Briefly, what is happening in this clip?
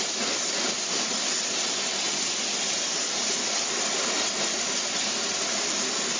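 Spray-foam insulation gun spraying: a loud, steady hiss with no breaks, and a faint steady hum underneath.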